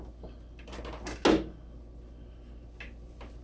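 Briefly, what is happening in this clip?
Power cable being handled and plugged into the back of a desktop computer.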